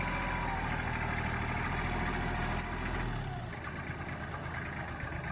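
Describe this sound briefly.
Kubota compact tractor's diesel engine running steadily while its front-end loader lifts a bucket of sand.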